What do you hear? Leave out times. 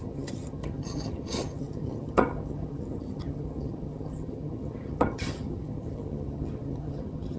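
Protective film being peeled from a hard plastic watch case, with plastic handling noise.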